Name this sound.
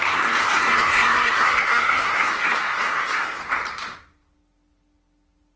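audience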